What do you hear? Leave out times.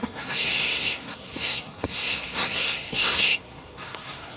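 A hand rubbing and mixing crumbly flour bait dough against the inside of a stainless steel bowl.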